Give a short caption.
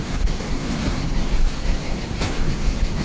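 Outdoor background noise.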